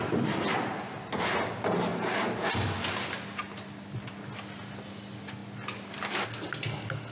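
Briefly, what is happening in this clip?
Paper stencil and masking sheets rubbed, rustled and pressed against a car's painted body panel.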